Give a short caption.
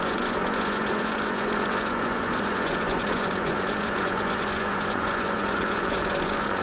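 Steady engine and road noise of a vehicle driving along a road, recorded on board. The engine note holds steady.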